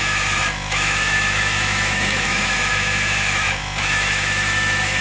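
Electric straight-knife cloth cutting machine running, a steady motor hum with a high grinding hiss from its built-in knife sharpener working along the blade. The hiss drops out briefly twice, about three seconds apart.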